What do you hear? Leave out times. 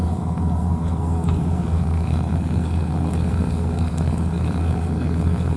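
Cats chewing wet cat food, with small scattered wet clicks, over a steady low hum.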